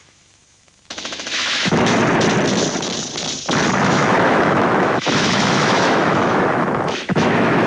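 Battle sound of heavy automatic gunfire: a rapid string of shots starts about a second in and grows into a dense, continuous barrage with a few brief breaks.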